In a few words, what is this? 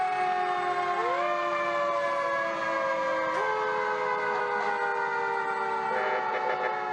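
fire truck siren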